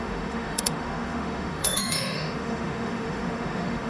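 Railway platform ambience with a steady low hum, a couple of short ticks just before a second in, and a brief bright metallic clink about two seconds in that rings and fades within half a second.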